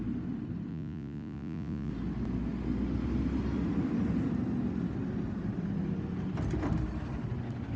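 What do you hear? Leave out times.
Automated side-loading garbage truck's engine running as it drives up the street, a steady low rumble that grows louder as the truck comes near.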